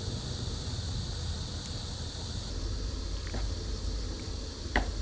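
Steady high insect chirring with a low rumble underneath, and a light clink of chopsticks against a stainless steel mess tin about five seconds in.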